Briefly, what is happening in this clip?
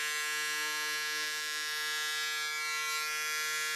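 Pink Power electric cordless scissors' motor running with a steady buzz as the blades cut through four layers of waterproof polyvinyl fabric.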